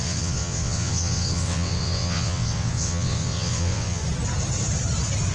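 Outdoor ambience: a steady low rumble with scattered faint high chirps.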